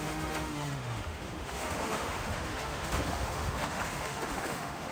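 Splashing and sloshing of people wading through shallow seawater along the shore, with a low steady hum that drops in pitch and fades out about a second in.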